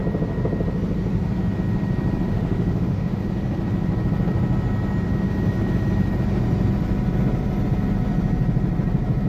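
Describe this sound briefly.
Helicopter in flight heard from inside the cabin: a loud, steady drone of rotor and engine with constant high-pitched whines.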